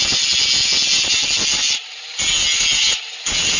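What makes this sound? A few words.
angle grinder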